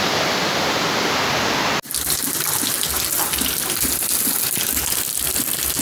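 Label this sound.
water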